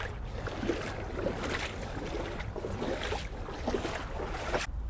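Wading steps sloshing through shallow river water, with irregular small splashes.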